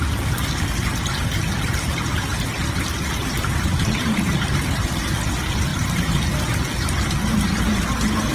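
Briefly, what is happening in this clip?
Steady trickle of running water feeding a garden koi pond.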